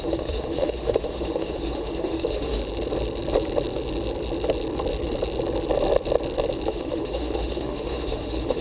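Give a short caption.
Road bicycle ridden uphill on asphalt: the steady rumble of road vibration and rattling picked up through the handlebar-mounted camera, with wind on the microphone.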